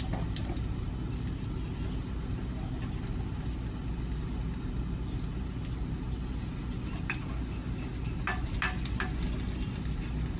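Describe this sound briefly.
Steady low hum with scattered short clinks of a fork against a frying pan while cookies fry.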